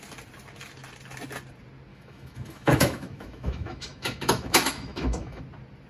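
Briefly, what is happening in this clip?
Irregular metallic clicks and clacks of the roll bar kit's grade 5 bolts being handled and set into the holes of the roll bar's steel base plates and the floor pan. A few louder clacks ring briefly.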